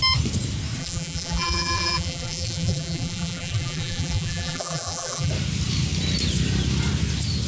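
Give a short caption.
Startup beeps of an RC plane's 30 A ESC and 2212 1000 kV brushless motor as the 3S LiPo is connected.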